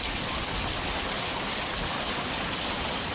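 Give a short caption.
Heavy rain pouring steadily, a dense, even hiss of countless drops.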